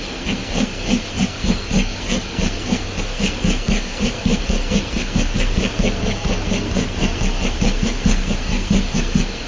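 Graphite pencil scratching on toned drawing paper in quick back-and-forth shading strokes, about three to four a second, with a short pause near the end.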